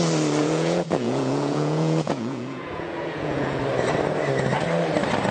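Mitsubishi Lancer Evolution rally car's turbocharged four-cylinder engine revving hard as it drives past at speed, with two sharp cracks about a half and two seconds in. The engine note fades briefly, then comes back as the car approaches again.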